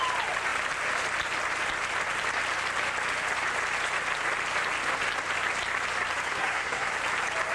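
Audience applauding steadily, with a brief cheer near the end.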